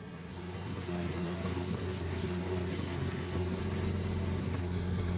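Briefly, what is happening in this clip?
Lamborghini Gallardo's V10 exhaust on a cold start.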